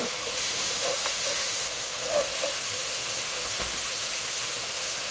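Masala paste and onions frying in hot oil in a saucepan, a steady sizzling hiss, while a wooden spatula stirs through them.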